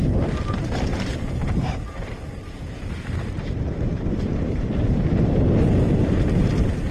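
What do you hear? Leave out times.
Mountain bike descending a rocky dirt trail, heard from a helmet camera: wind on the microphone and tyres and frame rumbling over the ground, swelling and easing with speed.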